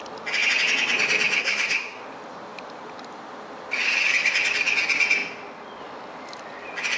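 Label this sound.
magpie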